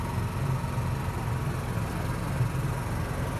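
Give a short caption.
Petrol-hydraulic 2-6-2 miniature railway locomotive running steadily along the track, heard from its cab.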